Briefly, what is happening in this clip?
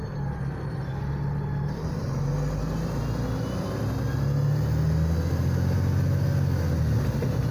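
Engine and drivetrain of a Volvo 7700A articulated city bus, heard inside the passenger cabin while the bus is under way.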